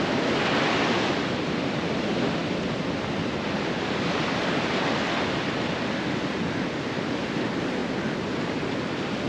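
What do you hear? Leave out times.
Ocean surf breaking and washing up a sandy beach.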